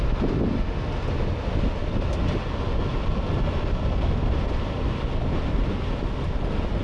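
Ultra Heavy-Lift Amphibious Connector (UHAC) prototype running its track of flotation pads across the beach: a steady, low machinery noise, with wind buffeting the microphone.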